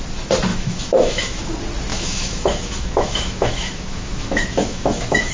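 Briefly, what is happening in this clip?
Marker pen writing on a whiteboard: faint scratchy strokes and small taps.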